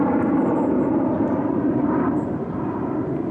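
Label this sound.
aircraft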